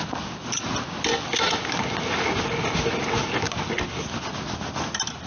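Metal clicks and taps as a long steel mounting bolt is worked through the motorcycle frame and engine mounting lugs. A few sharp clicks come about a half to one and a half seconds in, followed by softer ticks and a brief light rattle near the end.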